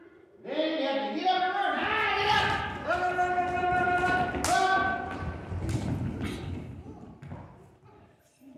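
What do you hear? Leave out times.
A group of children shouting and squealing together, with feet thudding on a wooden floor as they scramble up and move about.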